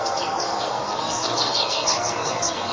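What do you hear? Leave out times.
Several songbirds singing in spring woodland.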